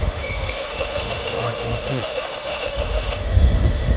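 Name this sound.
RC car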